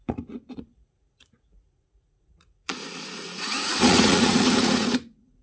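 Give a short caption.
Cordless drill boring a larger hole up through the underside of a wooden kitchen cabinet, enlarging a small pilot hole and shedding sawdust.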